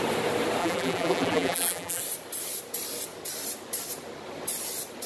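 Gravity-feed paint spray gun spraying base coat in a quick series of short hissing bursts, two or three a second, as the trigger is pulled for short passes. A steady machine hum stops suddenly about one and a half seconds in, just as the bursts begin.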